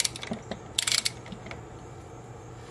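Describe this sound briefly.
Ratchet wrench clicking in repeated runs of strokes as wheel lug nuts are tightened, with a few short pauses between runs.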